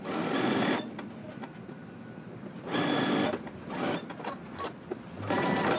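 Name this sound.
sewing machine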